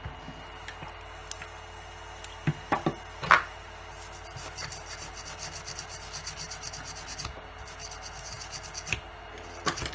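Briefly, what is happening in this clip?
Hands handling a drill motor's circuit board and its wiring on a bench mat: scattered knocks and clicks with rubbing and scraping, over a steady background hum.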